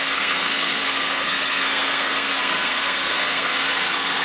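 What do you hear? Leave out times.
Automatic wood-turning copy lathe running.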